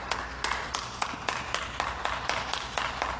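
One person clapping hands in a steady rhythm, about four claps a second, the pace quickening slightly.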